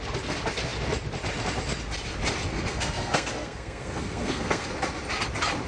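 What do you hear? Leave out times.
Passenger express train running at speed, heard from inside a coach: a steady rumble with wheels clacking over the rail joints.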